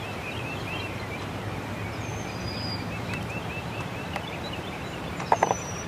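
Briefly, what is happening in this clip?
Strutting wild turkey gobbler making about ten short, sharp spits at irregular spacing, the sounds of its strut display. Faint songbird chirps and a trill sound in the background.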